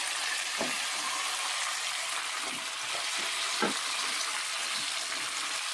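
Sliced potatoes sizzling in hot oil in a wok while a wooden spatula stirs and turns them, the spatula knocking against the pan a few times, most clearly about a second in and again near four seconds.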